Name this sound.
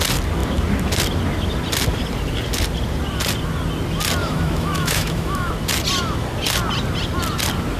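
fishing reel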